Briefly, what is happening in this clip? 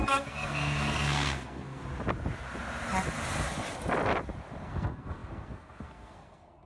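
Semi trucks passing on a highway, their engines and tyres swelling and fading.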